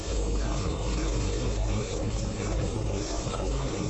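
Hands rubbing a coarse salt and spice cure into raw chum salmon fillets: a faint, steady scratchy rubbing of salt grains against the fish's flesh.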